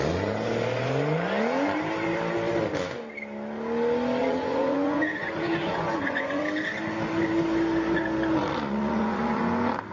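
BMW 2 Series coupé pulling away hard with its rear tyres spinning and squealing in a burnout. The engine revs climb steeply, dip about two and a half seconds in, climb again and hold high, then fall away just before the end.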